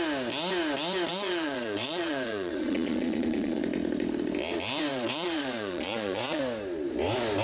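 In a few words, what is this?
chainsaw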